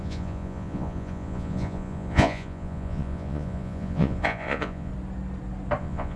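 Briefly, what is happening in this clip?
Stainless-steel idli steamer lid being lifted off and handled: sharp metal knocks and clinks.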